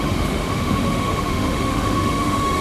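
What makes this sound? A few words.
train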